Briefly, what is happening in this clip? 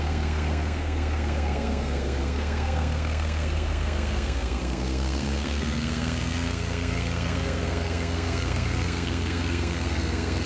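Diesel tractor engine running loud and steady.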